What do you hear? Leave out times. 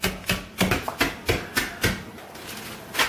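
Empty glass beer bottle pounding pecans in a Ziploc bag on a wooden cutting board to crush them to crumbs.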